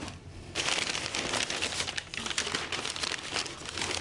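Crumpled newspaper packing rustling and crinkling as hands dig through it in a cardboard box, starting about a second in and running on in a dense crackle.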